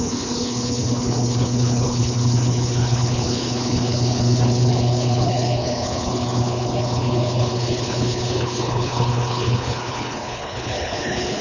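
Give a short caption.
Hexagon paper tube machine running steadily, a constant mechanical noise of motors and drive with a low hum and a high hiss.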